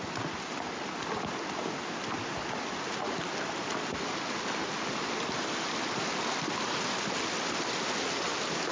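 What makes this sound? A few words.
stream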